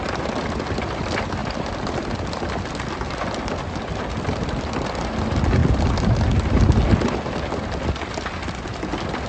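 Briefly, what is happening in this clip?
Dense, steady rain-like hiss of the stern water sprays falling on the sea while skipjack tuna are hooked and splashed aboard with poles and lines.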